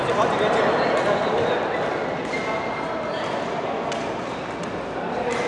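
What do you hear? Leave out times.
Indistinct chatter of many people echoing in a large sports hall, with frequent sharp clicks of badminton rackets striking shuttlecocks scattered throughout.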